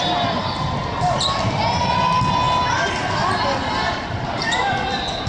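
Echoing sports-hall din during a volleyball rally: a few sharp knocks of the ball being struck, sneakers squeaking on the court, and voices around the hall.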